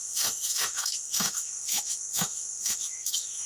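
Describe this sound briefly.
Crickets or similar insects droning steadily at a high pitch, with irregular sharp snaps and rustles of grass and weeds being pulled up by hand and tossed into a plastic tub.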